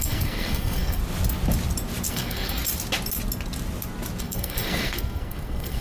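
Irregular light metallic clinks and jingles from a dog's leash clip and collar hardware as the dog moves and sniffs on its leash.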